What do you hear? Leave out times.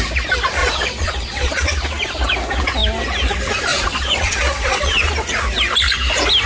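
A flock of chickens clucking continuously while they feed.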